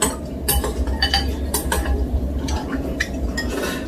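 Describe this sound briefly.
Chopsticks clicking and clinking against bowls and a pot while noodles are eaten.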